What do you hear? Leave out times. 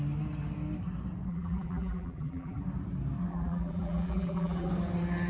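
Engines of several stock cars circling a short oval track, passing close by, their pitch rising and falling as they accelerate and ease off through the turns.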